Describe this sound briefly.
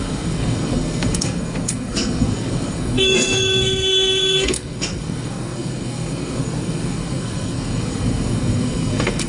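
Tram running with a steady low rumble and scattered sharp clicks.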